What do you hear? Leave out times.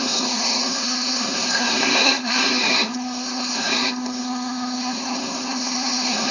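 Wood lathe running with a hand-held chisel cutting into the spinning wooden workpiece: a steady motor hum under the rasping scrape of the tool, which breaks off for short moments a few times.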